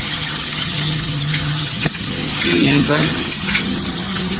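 Tuna and onion sauce sizzling steadily in a stainless steel frying pan on a gas burner, with one sharp click about two seconds in.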